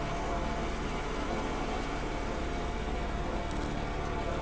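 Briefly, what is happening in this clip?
A steady engine-like mechanical drone that holds an even level throughout.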